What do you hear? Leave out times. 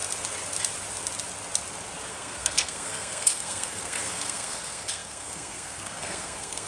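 Thick bone-in beef rib chop sizzling and flaring over glowing embers on a grill.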